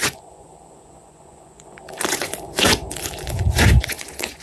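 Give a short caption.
Hands squeezing, stretching and folding glossy slime, with wet popping and crackling as trapped air bursts out. The sounds come in irregular bursts.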